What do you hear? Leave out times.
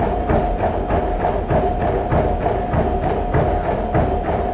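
Treadmill running with a steady motor whine.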